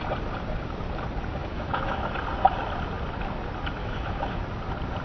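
A hooked rainbow trout splashing and thrashing at the surface of a shallow creek while being reeled in, with irregular splashes over the faint run of the water. A single sharp click about halfway through is the loudest moment.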